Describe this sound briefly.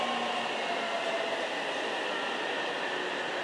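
A JR Central 313 series electric train pulls into the station and brakes, growing louder as it approaches, with a motor whine falling in pitch as it slows.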